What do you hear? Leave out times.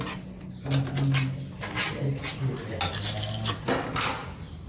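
Small steel trowel scraping and pressing neat cement into the gap along the edge of a granite wall tile, a series of short rasping strokes, metal on cement and tile.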